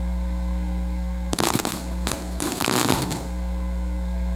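Steady electrical mains hum on the microphone feed. About one and a half seconds in, a cluster of clicks and rustles from handling close to the microphone lasts under two seconds.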